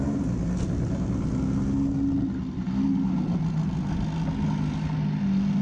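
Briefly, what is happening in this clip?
Air-cooled turbocharged Volkswagen Beetle engine idling.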